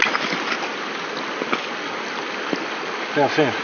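Steady rush of river water, with one sharp click just after the start and a few faint ticks.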